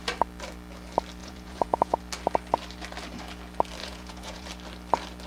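Sharp little clicks and taps, about a dozen at irregular intervals with a quick run in the middle, from handling packs of weighted jig-head hooks at a table. A steady electrical hum runs underneath.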